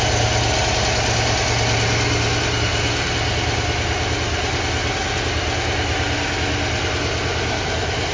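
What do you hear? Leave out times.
Victory Vision's 106-cubic-inch Freedom V-twin engine idling steadily.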